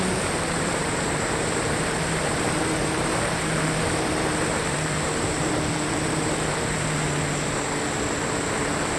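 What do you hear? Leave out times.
Onboard sound of a Flyzone Beaver RC plane in flight: its electric motor and propeller drone steadily under loud wind rush on the fuselage-mounted camera.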